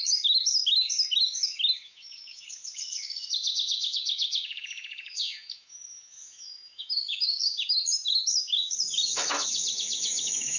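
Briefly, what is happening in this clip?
Small birds chirping and singing faintly in quick repeated phrases.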